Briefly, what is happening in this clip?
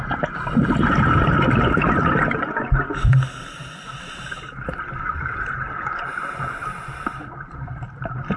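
Scuba diver breathing underwater through an open-circuit regulator.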